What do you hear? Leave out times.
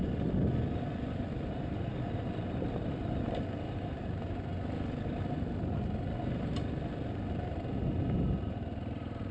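Yamaha Serow's single-cylinder four-stroke engine running as the trail bike rides along.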